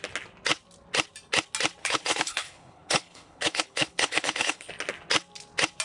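G&G SSG-1 USR electric airsoft rifle (AEG) firing rapid semi-automatic shots, each trigger pull a sharp crack from the gearbox. The shots come in quick uneven clusters of several a second with brief gaps between them.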